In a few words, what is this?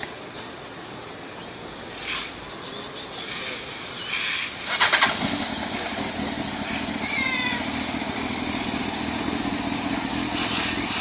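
motorcycle engine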